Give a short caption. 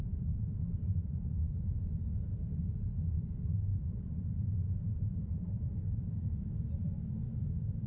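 A car driving at steady road speed, heard from inside the cabin: a continuous low rumble of engine and tyre noise.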